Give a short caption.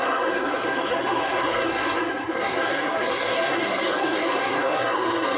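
Air horn of the lead locomotive, GE Dash 9-44CW BNSF 726, blowing two long blasts of several tones sounding together.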